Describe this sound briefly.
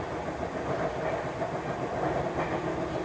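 Sotetsu 7000 series electric commuter train (set 7710F) running, heard from inside the car: a steady rolling and running noise with wheels clattering over rail joints.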